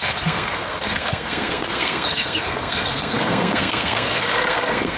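Waterhole ambience: birds chirping with many short high whistled notes, over soft knocks and rustling from elephants moving and drinking at the water's edge, the rustling growing louder in the second half.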